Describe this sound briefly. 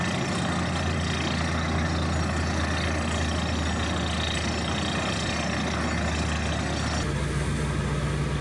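Truck-mounted borewell drilling rig running steadily, its engine and air compressor making a heavy, constant drone while drilling.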